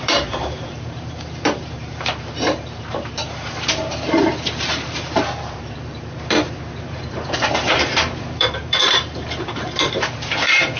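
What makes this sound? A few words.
metal clinking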